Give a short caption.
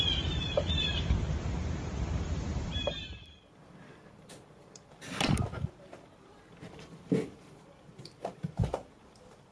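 Small birds chirping in quick repeated short falling calls.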